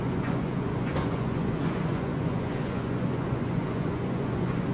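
Cloth rubbing along the metal rails of an AeroPilates reformer, working oil into them: a soft, steady rubbing with no sharp knocks.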